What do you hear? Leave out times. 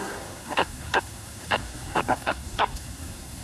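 Baby spectacled caiman giving close-up contact calls: about a dozen short chirps, each sliding down in pitch, coming in an irregular run.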